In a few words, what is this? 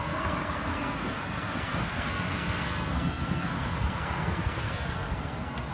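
vehicle engine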